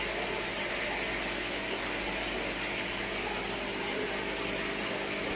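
Aquarium filter or water pump running: a steady hiss of moving water with a low, even hum.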